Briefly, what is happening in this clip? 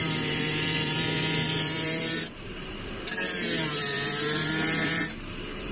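Angle grinder with a cut-off disc cutting through the car's sheet-steel rear bulkhead.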